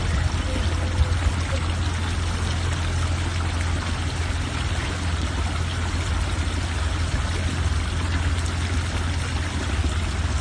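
Water running steadily into a pond, an even splashing rush with a low hum underneath.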